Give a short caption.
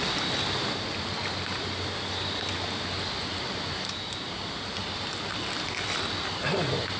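Steady rushing noise of flowing river water, with scattered light clicks and knocks from handling gear, several close together in a few short clusters.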